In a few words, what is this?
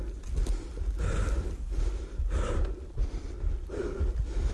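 breathing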